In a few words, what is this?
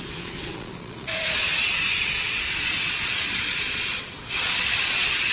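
spray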